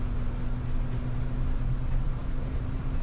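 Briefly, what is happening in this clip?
Double-decker bus in motion, heard from inside on the upper deck: a steady engine and road rumble.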